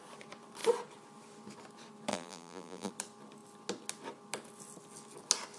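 Clear plastic blister of a carded action figure being prised off its cardboard backing by hand: a series of sharp, irregular crackles and clicks, roughly one a second, as the plastic flexes and pulls loose.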